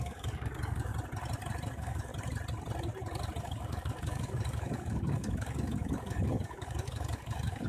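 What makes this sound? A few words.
aircraft engine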